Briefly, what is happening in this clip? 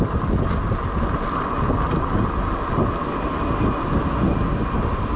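Wind buffeting the microphone and tyre rumble from a small scooter riding over rough pavement, with a steady whine from its motor.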